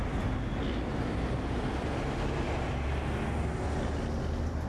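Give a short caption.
Heavy diesel trucks driving past one after another, engines pulling away with a note that rises in steps.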